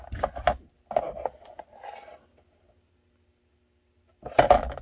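Hands handling a formed plastic holster shell and a plastic gun mold, with light rubbing and pencil scratching. After a pause, a quick cluster of plastic clicks and knocks comes near the end.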